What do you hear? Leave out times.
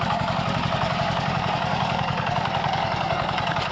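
Walking tractor's single-cylinder diesel engine running steadily with a rapid, even chugging.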